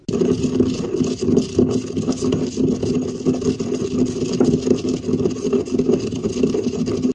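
Marble pestle grinding and pounding whole cloves, cardamom pods and black peppercorns in a marble mortar: rapid, continuous grinding and knocking strokes that start suddenly and cut off about a second before the end.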